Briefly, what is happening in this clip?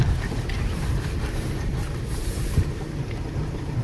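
Škoda Yeti driving slowly over a rough dirt forest track, heard from inside the cabin: a steady low rumble of engine and tyres.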